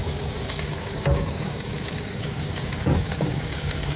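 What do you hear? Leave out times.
Beef burger patties sizzling on a flat-top griddle, a steady hiss, with a few sharp metallic knocks of kitchen utensils now and then.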